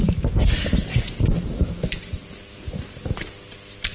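Irregular low thumps and knocks of movement and handling close to the microphone. The loudest come in the first second and a half, with a short rustle about half a second in and a few fainter knocks near the end.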